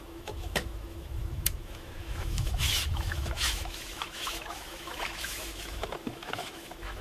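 Water splashing and dripping, with irregular clicks and short rustles, as a landing net holding a freshly caught common carp is brought in and handled.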